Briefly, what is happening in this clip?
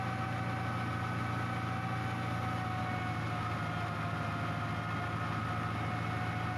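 A tractor-driven wheat thresher running steadily: a high whine from the spinning threshing drum and belt pulleys over the low drone of the New Holland Dabung 85 tractor engine. The whine sags a little in pitch now and then and comes back up.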